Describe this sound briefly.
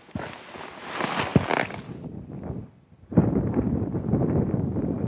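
Boots stepping and scuffing on rock and dry brush during a climb, with scattered sharp clicks, and long stretches of low rushing noise.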